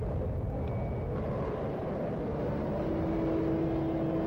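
Railway station ambience: a steady, dense rumble of background noise. A sustained tone comes in about halfway through.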